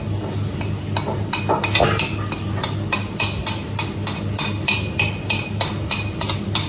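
Spoon clinking and scraping against a plate, knocking chopped spring onions off into a stainless steel mixing bowl: a run of quick clinks, about three a second, starting about a second in.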